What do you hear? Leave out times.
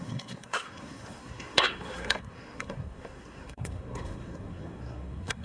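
Utensils clinking and scraping against dishes: a few separate clinks.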